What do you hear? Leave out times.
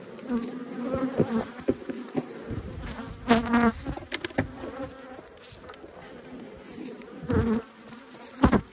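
Honeybees buzzing around an open hive: a steady hum, its pitch wavering now and then as single bees fly close past. A few sharp knocks are scattered through it.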